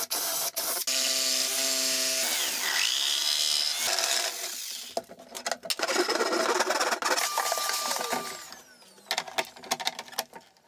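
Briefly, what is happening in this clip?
A cordless drill bores through an ABS plastic enclosure lid in short runs.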